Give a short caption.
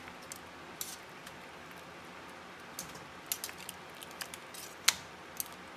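Metal tongs clinking irregularly against a stainless steel stockpot and the beef ribs as they are lifted out of steaming blanching water, over a steady hiss.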